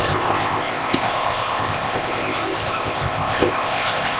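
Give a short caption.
Steady wind and water noise aboard a small offshore fishing boat, with a few light clicks and knocks now and then.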